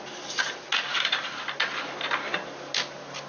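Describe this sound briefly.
Light handling noise from a clear plastic bottle: scattered clicks and crinkles as it is picked up and its screw cap is twisted off, with small plastic items set down on the table.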